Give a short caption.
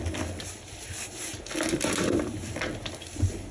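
Crumbly pressed Comet cleanser powder squeezed and crushed by hand.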